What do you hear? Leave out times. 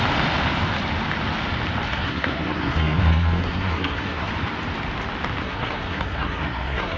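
Rainy city street ambience: a steady hiss of rain and tyres on wet pavement, under the low hum of vehicles.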